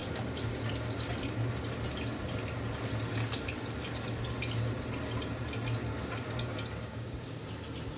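Hot mustard oil sizzling and crackling in a kadhai as fried climbing perch are lifted out with a steel spatula, over a steady low hum.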